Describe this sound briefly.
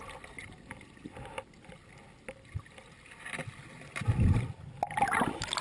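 Shallow surf heard underwater through a waterproof camera housing: waves surge over rocks with rushing, bubbling water.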